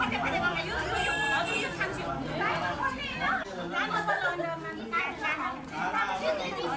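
Several voices talking over one another at once: lively overlapping chatter.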